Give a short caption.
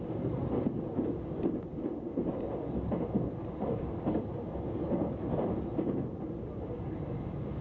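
Running noise of a fast passenger train heard from inside the carriage: a steady rumble of the wheels on the rails, with irregular rattling.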